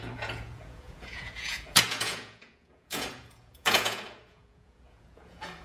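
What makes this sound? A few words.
hammer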